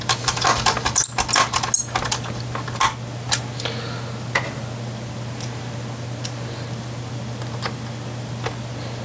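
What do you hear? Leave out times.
Small screws being driven into a laptop's hard drive caddy with a precision Phillips screwdriver.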